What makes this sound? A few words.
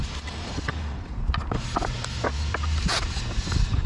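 cordless drill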